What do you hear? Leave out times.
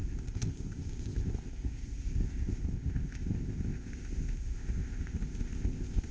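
Wind buffeting the microphone of a camera riding along on a mountain bike going downhill.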